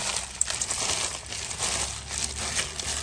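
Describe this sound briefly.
Food preparation sounds: scattered knocks and clicks.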